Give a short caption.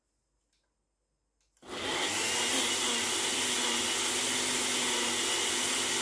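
A few sharp knocks as the cup of a personal bullet-style blender is set onto its motor base.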